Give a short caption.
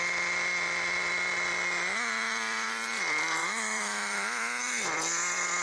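Small nitro glow engine of a Thunder Tiger Tomahawk BX RC buggy running.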